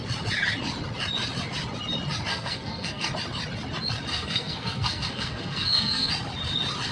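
Covered freight wagons of a long goods train rolling past on the rails, a steady rumble with faint high wheel squeals, the clearest about five and a half seconds in.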